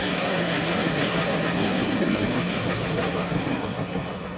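Freight train rolling on the rails: a steady rush of wheel and wagon noise that fades out near the end.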